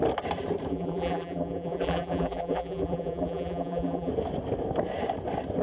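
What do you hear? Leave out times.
Wind buffeting the microphone and water rushing past the hull of a Fireball racing dinghy sailing fast in a strong breeze, with frequent sharp slaps of waves and spray against the hull at irregular intervals.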